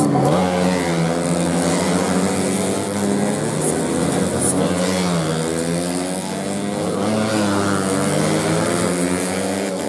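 Four-stroke 130cc underbone racing motorcycles passing at race speed, their engines revving and rising and falling in pitch through gear changes, with more than one engine heard at once.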